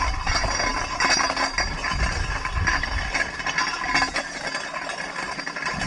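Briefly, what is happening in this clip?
Metal sled loaded with a 25 lb weight plate dragging and rattling over a gravel-and-sand road, with a low rumble that comes and goes.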